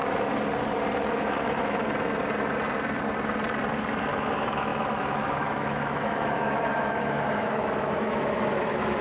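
Steady drone of running engines, with many even tones whose pitch sags slightly midway.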